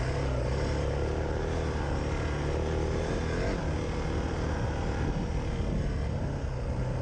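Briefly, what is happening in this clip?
Suzuki DR650's single-cylinder four-stroke engine pulling the bike along a dirt track.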